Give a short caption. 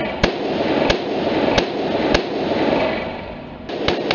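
.22 rimfire gunshots at an indoor range.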